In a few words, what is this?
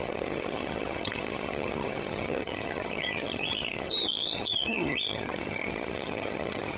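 bird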